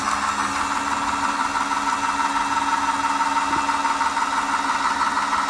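Daiso miniature toy washing machine's small battery motor running steadily, spinning its water-filled tub with a steady, even hum.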